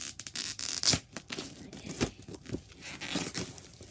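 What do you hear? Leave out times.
Packaging being torn open by hand after a hole was poked in it with scissors.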